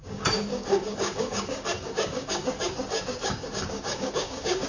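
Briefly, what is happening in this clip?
Hand saw cutting through a wooden hatchet handle in quick, even back-and-forth strokes.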